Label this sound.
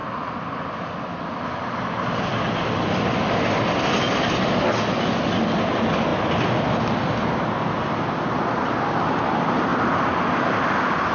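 truck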